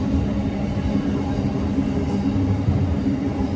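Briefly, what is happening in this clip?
Freight train passing, with a steady engine drone and the wheels clattering on the rails.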